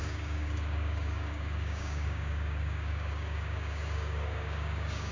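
Steady low hum and rumble, unchanging throughout.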